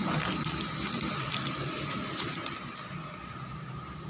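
Foil liner and cardboard of a cigarette box crinkling in a few short ticks as it is folded shut by hand, over a steady low hum.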